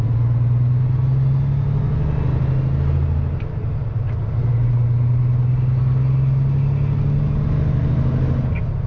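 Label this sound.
truck engine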